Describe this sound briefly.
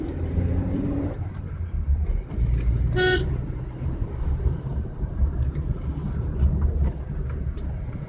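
Car driving uphill heard from inside the cabin: a steady low engine and road rumble.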